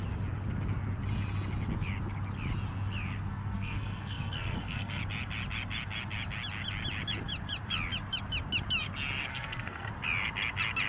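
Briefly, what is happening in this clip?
A flock of terns calling.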